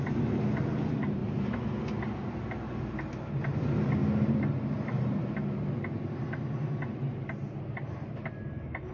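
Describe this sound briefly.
Road and engine noise heard from inside a moving car: a steady low rumble.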